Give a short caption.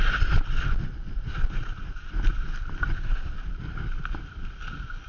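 Wind buffeting the helmet camera's microphone while skiing, with skis scraping and hissing over firm, wind-packed snow.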